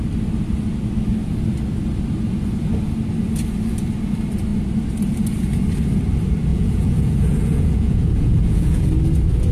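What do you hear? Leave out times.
Airliner cabin noise: a steady low rumble with a few faint clicks.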